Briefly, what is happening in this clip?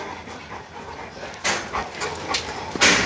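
Boerboel mastiffs in a kennel yard.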